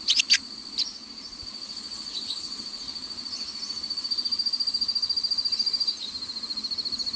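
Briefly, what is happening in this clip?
Continuous high-pitched insect trill, pulsing rapidly and shifting slightly in pitch.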